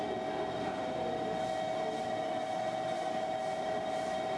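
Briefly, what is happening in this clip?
Yufuin no Mori diesel express train at a station platform.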